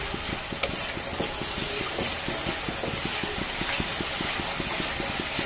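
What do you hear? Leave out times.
Spice paste with a splash of water sizzling and bubbling in a metal karai as it is fried down, stirred with a metal spatula.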